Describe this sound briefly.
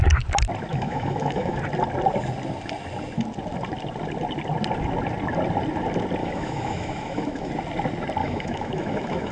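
Underwater water noise heard through a GoPro camera's waterproof housing, dull and steady, with scattered clicks.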